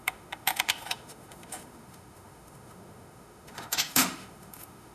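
Light metallic clicks and clinks of small parts and hand tools being handled: a quick run of clicks under a second in, then a louder clatter about four seconds in.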